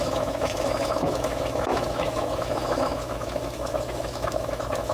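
Pot of chicken and dumplings bubbling faintly at a simmer, with two soft clicks of a ladle against the pot.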